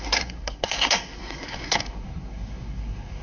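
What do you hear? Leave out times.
Rotary telephone being dialled.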